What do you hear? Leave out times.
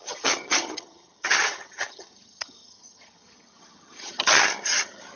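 Gaifeng GF-3.5 paver laying machine creeping forward on its steel crawler tracks over sand, with irregular sharp metal clanks and knocks.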